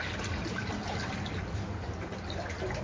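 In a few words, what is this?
floodwater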